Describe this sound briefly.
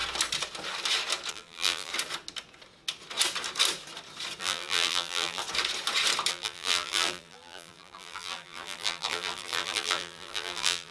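Old Morris Minor wiring loom being pulled out of the engine bay by hand: wires and connectors rustling, scraping and clicking against the metal body panels in irregular bursts.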